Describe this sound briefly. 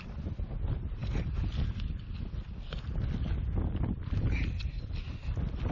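A hand digging tool scraping and cutting into turf and soil, with many short crunches and scrapes, over wind buffeting the microphone.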